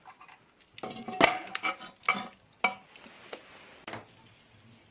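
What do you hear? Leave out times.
Hot coals raked and scraped over a Dutch oven's lid with a metal tool: irregular clinks, knocks and scrapes.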